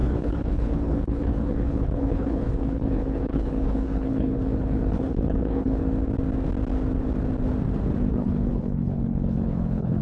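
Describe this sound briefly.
Kawasaki Z250's parallel-twin engine running as the motorcycle slows from speed, its pitch falling steadily.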